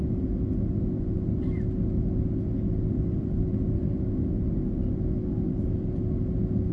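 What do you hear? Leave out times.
Boeing 767-300 airliner heard from inside the passenger cabin: a steady, loud drone of engines and airflow with a constant hum in it.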